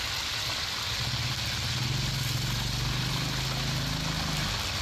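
Hot oil sizzling steadily in a wok over a charcoal stove, with a motor vehicle engine running close by that swells about a second in and dies away near the end.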